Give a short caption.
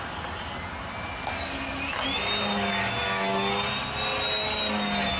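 Model aircraft's motor whining high in flight.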